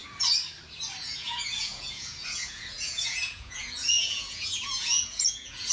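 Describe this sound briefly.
Yellow-streaked lories calling: a fast, continuous run of short, shrill screeches and chatter.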